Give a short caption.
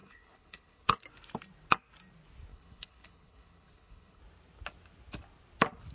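A large kitchen knife chopping on a wooden chopping board.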